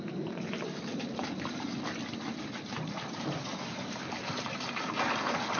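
Water poured from a plastic jug into a clear plastic jar of ice, a steady splashing gush that grows louder near the end.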